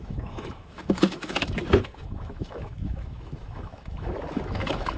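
Wind rumbling on the microphone in a small open fishing boat, with a cluster of sharp clicks and knocks about one to two seconds in from gear being handled.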